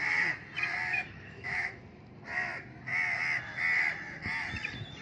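House crows cawing: a run of short, harsh caws, about two a second, with a brief pause partway through.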